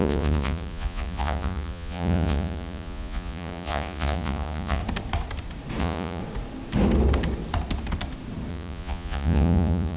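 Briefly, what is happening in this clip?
Typing on a computer keyboard: an irregular run of key clicks and duller thumps as a line of text is entered.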